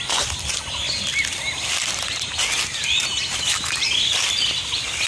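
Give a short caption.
Small birds chirping in the background, short high calls scattered throughout, with a few sharp clicks at irregular intervals.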